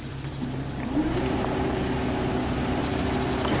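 Canal cruiser's engine throttling up as the boat pulls away under power. The engine note rises about a second in, then holds steady over a constant low hum.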